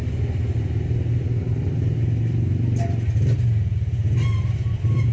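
A steady low mechanical hum, with a few faint short tones about four and a half seconds in.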